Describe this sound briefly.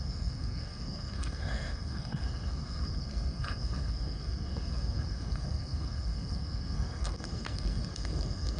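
A steady, high-pitched insect chorus drones throughout.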